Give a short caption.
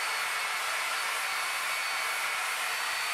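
Angle grinder running steadily as it smooths a wooden axe handle.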